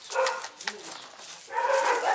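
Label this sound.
dog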